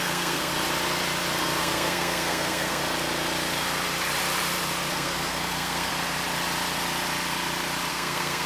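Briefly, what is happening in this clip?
ELIET Snowbob 9018T snow blower engine running steadily.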